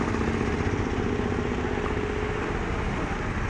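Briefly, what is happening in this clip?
Street traffic noise: motorcycles and other road vehicles running, in a steady dense roar with a few short sharp clicks.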